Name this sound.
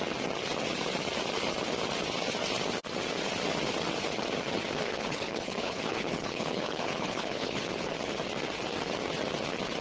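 rain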